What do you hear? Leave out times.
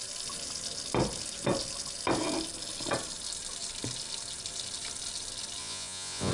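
Four sharp knocks.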